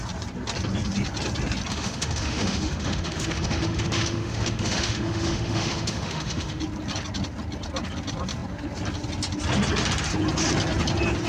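Bus engine running while driving, heard from the cab with road noise. Its drone holds steady, then rises in pitch and grows louder about nine seconds in.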